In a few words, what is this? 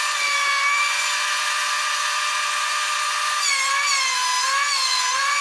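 planer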